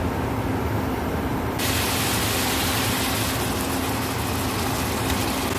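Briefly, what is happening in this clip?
Stir-fry pan of broccoli frying quietly under a steady hum.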